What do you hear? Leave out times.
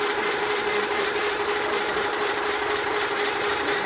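Electric rotary drilling rig running steadily: its electric motor and gearbox turn a spiral auger boring into earth and rock. The sound is a constant hum over a grinding hiss.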